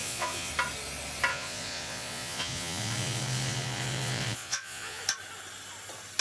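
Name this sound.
hammer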